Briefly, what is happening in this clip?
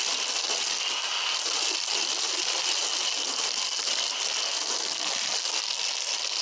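Hose-end foam gun on a garden hose spraying soapy water against a car's body panels: a steady spray of water hitting metal and glass.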